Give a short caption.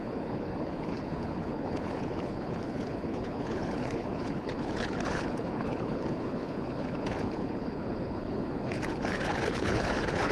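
River swollen with floodwater, rushing steadily.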